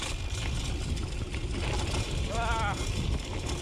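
Wind rushing over the camera microphone and a BMX's tyres rumbling over a rocky dirt trail on a fast descent, with small knocks and rattles from the bike over the stones.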